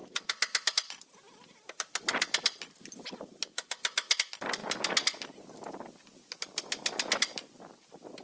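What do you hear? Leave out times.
Cordless impact driver driving screws into wooden boards.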